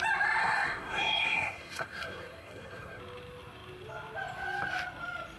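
A rooster crowing: a long crow over the first second and a half, then a fainter second crow about four seconds in. About two seconds in comes a single sharp knock of the knife on the wooden cutting board.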